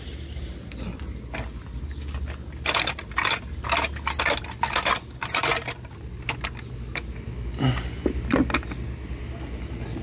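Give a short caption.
Clicks, knocks and light clattering from a roof-rack crossbar and its plastic-and-metal feet being handled and set into place on a car's roof and door frame. The sounds come in irregular clusters over a low steady rumble.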